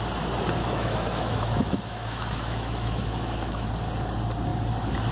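Sailboat's inboard engine running steadily under way, with a low even hum, under the rush of wind and water.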